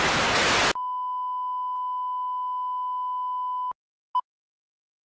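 Television static hiss, cut off about half a second in by a steady test-tone beep that holds for about three seconds, as played over colour bars. Then two short film-countdown beeps, a second apart.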